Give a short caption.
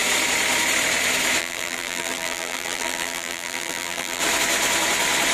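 Band sawmill running steadily as it saws a teak log, a continuous mechanical drone with steady machine tones.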